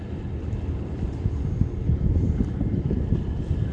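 Wind rumbling and buffeting on the microphone: a steady low, fluttering rumble.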